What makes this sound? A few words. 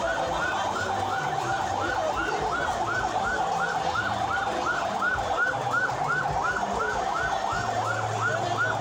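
siren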